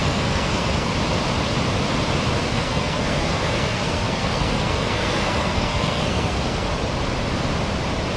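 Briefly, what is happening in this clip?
Steady rushing noise of ocean surf and water washing close by at water level.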